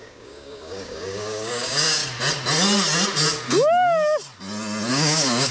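Small dirt bike's engine revving up and down as it climbs a steep dirt hill. A person whoops "woo!" about four seconds in.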